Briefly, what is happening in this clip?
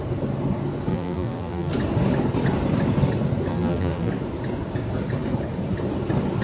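Steady road noise heard inside a car's cabin at expressway speed: tyre rumble and engine drone with a constant low hum.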